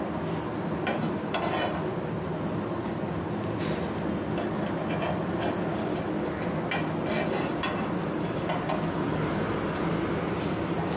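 Metal spatula scraping and tapping against a non-stick dosa tawa while a thin neer dosa is lifted and folded, giving a few short clicks and knocks over a steady low background.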